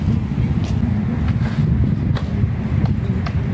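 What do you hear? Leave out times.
A steady low outdoor rumble of wind on the microphone and road traffic, with scattered sharp clicks and knocks from a mountain bike being ridden on its back wheel on concrete.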